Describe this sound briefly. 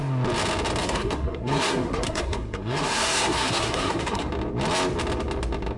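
BMW M4 Competition (F82) twin-turbo straight-six revved while standing, through an iPE valved exhaust. Groups of sharp rev blips each rise and fall.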